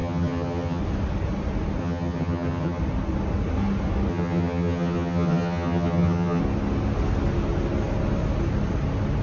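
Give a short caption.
Straight-piped engine of a vintage school bus pulling steadily at freeway cruising speed, a constant drone with road and wind noise, heard from the driver's area inside the bus.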